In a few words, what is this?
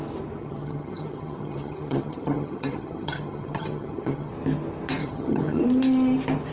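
fork and bowl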